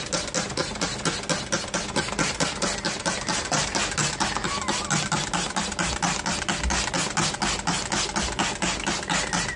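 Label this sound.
spray bottle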